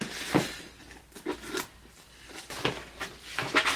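Packaging being handled and opened: a rustle through about the first second, then a string of light clicks and taps.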